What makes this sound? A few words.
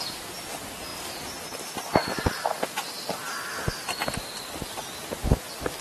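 stream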